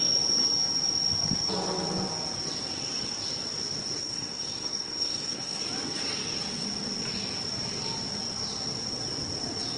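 Steady high-pitched insect drone, one unbroken tone throughout, with a brief pitched call about one and a half seconds in.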